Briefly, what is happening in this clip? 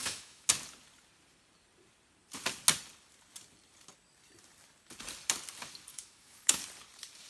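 Machete chopping through palm stems and brush: a string of sharp, irregular strikes, often in quick pairs, with short pauses between.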